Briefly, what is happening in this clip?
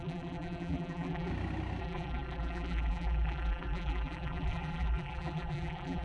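Swaraj 735 FE tractor's three-cylinder diesel engine running steadily under load as it hauls a loaded sand trolley through wet mud.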